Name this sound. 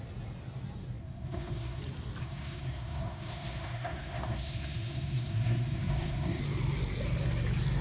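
running water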